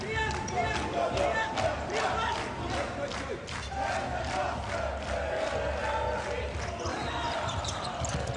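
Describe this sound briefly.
Futsal ball being kicked and bouncing on an indoor court, with sharp strikes throughout. Players and coaches call out to each other, and the sound carries the echo of a large hall.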